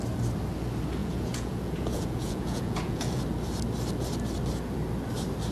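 Paintbrush working oil paint onto a stretched canvas: a series of short, light scratching strokes, over a steady low room hum.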